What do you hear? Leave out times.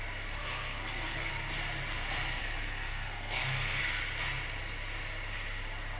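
Ice hockey arena sound during play: a steady low hum with distant, indistinct voices and skating noise.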